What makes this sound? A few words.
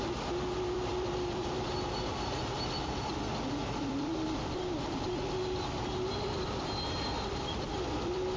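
thresher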